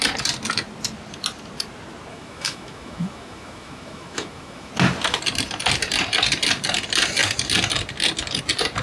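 Precision screwdriver driving the small screws that hold a laptop cooling fan, a run of light clicks and ticks from the bit and handle. The ticks thin out and go faint in the middle, then a sharper click about four and a half seconds in starts a busier run of small ticks.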